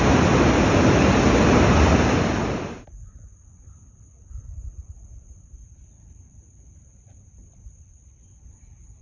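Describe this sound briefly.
River rapids.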